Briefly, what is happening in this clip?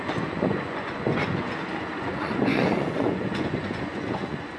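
Low-floor city tram running across station tracks, its wheels clacking now and then over rail joints and points.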